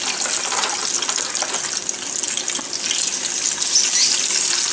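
Smoked sausage frying in hot oil in a saucepan: a steady sizzle with fine crackling. About three and a half seconds in, raw sweet potato sticks go into the oil and the sizzle grows a little louder.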